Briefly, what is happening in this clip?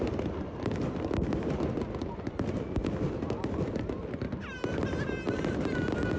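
Aerial fireworks display: shells bursting in a rapid, irregular series of sharp bangs.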